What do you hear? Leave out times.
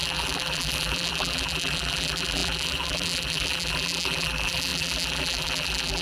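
Passenger train behind a CC 201 diesel locomotive rolling slowly past: steady wheel-on-rail rumble with a high hissing band, a few knocks late on, gradually fading as the coaches go by.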